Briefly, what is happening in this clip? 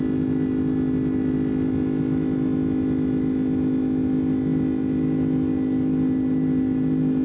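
Boeing 767-300 cabin noise in the climb after takeoff: the steady drone of the turbofan engines heard from inside the cabin, with a strong low hum and a thin high tone over a rumble.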